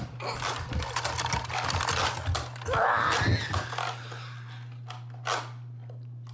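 Children scuffling and rustling in rough play, with clattering knocks, then a loud noisy burst about two and a half seconds in and two sharp clicks near the end, over a steady low hum.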